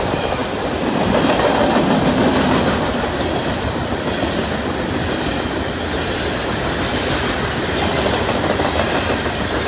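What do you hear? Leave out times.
Freight cars rolling past at speed on the rails, the wheel and car noise loud and continuous.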